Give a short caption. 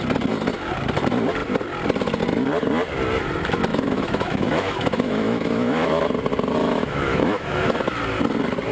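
2001 Honda CR250's two-stroke single-cylinder engine, fitted with a Steahly 10 oz flywheel weight, revving up and down over and over as the bike is ridden along a trail.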